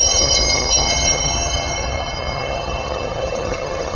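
Altar bells rung at the consecration of the chalice: a few strokes in the first second, their high ringing tones then fading away over the next couple of seconds.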